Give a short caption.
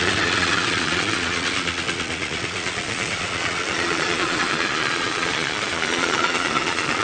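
An electric-hauled freight train passes close by: the sound swells as the two locomotives go past.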